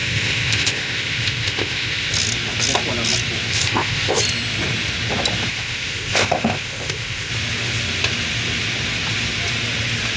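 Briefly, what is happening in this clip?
Steady rush of the Silverado's electric radiator cooling fan, which keeps running even with the key off, the fault being repaired here along with its code P0128. Over it come sharp metallic clicks and taps of pliers on hose clamps and fittings.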